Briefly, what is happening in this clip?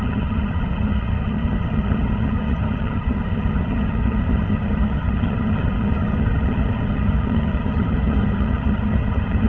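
Steady road and engine noise inside a car's cabin while cruising on a highway, a constant low rumble with no breaks.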